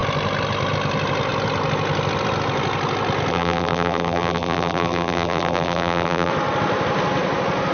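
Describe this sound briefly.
A 1953 Steyr 280 tractor's four-cylinder diesel engine running while the tractor pulls a plough through the field.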